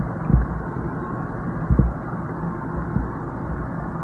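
Steady low rumble of a boat's engine at idle, with three short low thumps through it.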